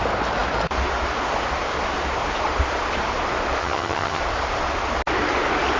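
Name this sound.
ambience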